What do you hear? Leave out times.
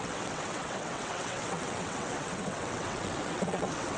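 Water rushing along the hull of a fast-sailing racing sailboat as its bow wave breaks alongside, mixed with wind buffeting the microphone.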